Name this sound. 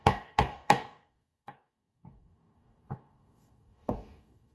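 seal driver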